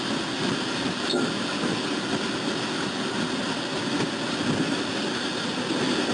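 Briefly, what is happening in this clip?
Locomotive cab noise.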